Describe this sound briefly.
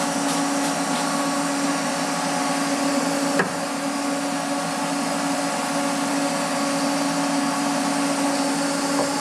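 Haas CNC milling machine running a machining cycle on an aluminium block: a steady spindle tone over a constant hiss with scattered small ticks.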